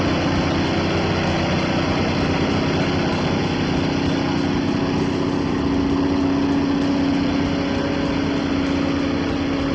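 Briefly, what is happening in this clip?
John Deere forestry forwarder's diesel engine running steadily under load as the machine works bogged down in deep mud.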